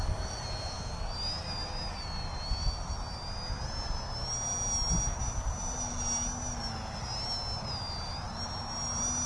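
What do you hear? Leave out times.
Foamboard Yak 55 RC plane's motor and propeller whining in flight, the high pitch rising and falling with the throttle, over low wind rumble on the microphone.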